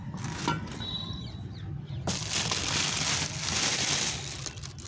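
A thin plastic bag rustling and crinkling as it is handled, with a single light click just under a second in before the rustling starts.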